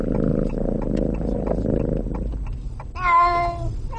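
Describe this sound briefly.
Hungry cat meowing loudly and repeatedly: long cries that fall in pitch, mostly in pairs.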